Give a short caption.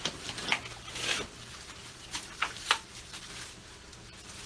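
Tool parts and packaging being handled during an unboxing: irregular knocks and clacks.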